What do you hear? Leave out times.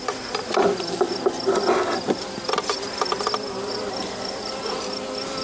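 Honeybees buzzing over an open hive while a cricket trills steadily on one high note.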